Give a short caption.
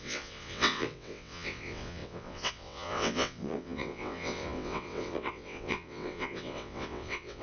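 A person biting, crunching and chewing soft strawberry sweets.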